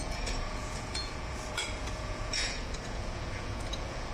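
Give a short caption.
Metal clinks and taps as a manual starting wheel is fitted by hand onto the flywheel hub of a 9 hp diesel engine.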